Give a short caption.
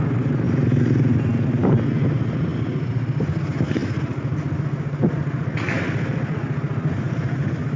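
Motorcycle engine running steadily while riding along a street.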